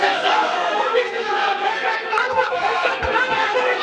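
Many people talking and shouting over one another: a dense crowd babble.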